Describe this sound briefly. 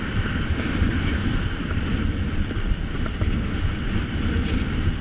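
Wind buffeting an action camera's microphone on a moving bicycle, over a steady low rumble of riding along asphalt.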